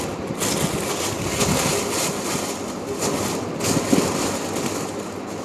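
Thin disposable plastic glove crinkling and rustling as it is handled and pulled onto a hand, with irregular small crackles and a sharper tick near the end.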